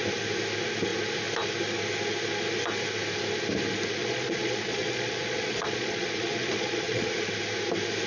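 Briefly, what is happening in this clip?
Kitchen knife cutting potatoes on a cutting board.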